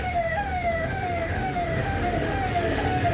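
Emergency vehicle siren sounding in a fast repeating cycle, each sweep falling in pitch and snapping back up, about two a second, over a steady low rumble of noise.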